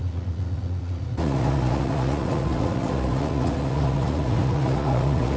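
A machine engine running steadily with a low hum. About one and a half seconds in it grows louder and a hiss joins it, as if the machine has come under load.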